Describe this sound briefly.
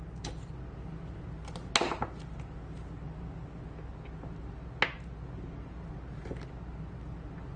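Kitchen handling sounds over a steady low hum.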